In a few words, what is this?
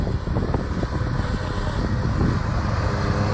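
lawn mower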